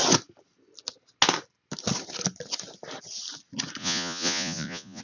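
A box cutter slicing through packing tape on a cardboard shipping box, with a few short sharp strokes. From about two seconds in, cardboard scrapes and rustles as the box is opened and handled.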